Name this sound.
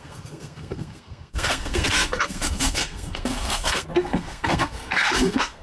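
faucet, knife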